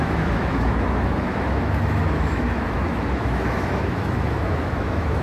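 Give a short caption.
Steady city road traffic: a continuous rumble of cars passing on the street.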